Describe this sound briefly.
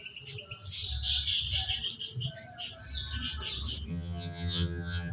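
Chickens clucking softly as they forage, with bird chirps and a steady high tone behind them.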